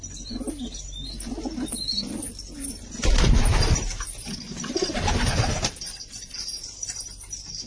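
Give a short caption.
Domestic pigeons cooing in a loft, low warbling calls coming again and again. Several sudden sharp noises break in.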